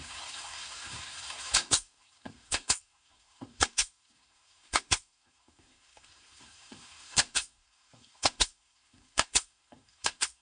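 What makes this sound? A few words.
motor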